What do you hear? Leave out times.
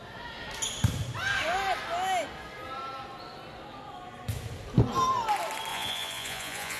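Volleyball rally on a hardwood gym court.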